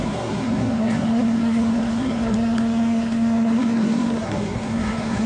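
A boat's motor running with a steady low drone that eases off near the end, with voices in the background.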